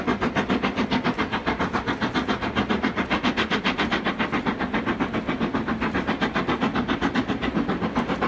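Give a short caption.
Steam locomotive hauling a train across a stone viaduct.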